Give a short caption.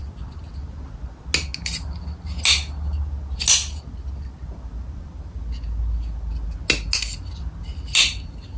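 Hogue X5 flipper knife being flipped open and closed: five loud, sharp metallic snaps of the blade swinging out or shutting, with lighter clicks in between from the lock and handling.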